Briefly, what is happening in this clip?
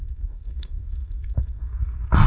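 Underwater sound heard through a GoPro: a steady, muffled low rumble of water with scattered knocks and crackles.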